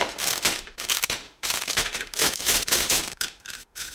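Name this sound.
plastic packaging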